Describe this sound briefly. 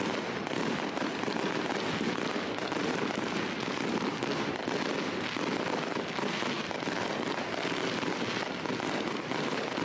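Fireworks going off: a loud, dense, unbroken crackle of rapid pops that holds steady throughout.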